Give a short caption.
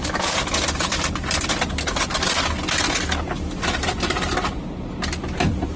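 Plastic bags rustling and crinkling as laundry is packed, in two busy spells, with several sharp knocks and clicks.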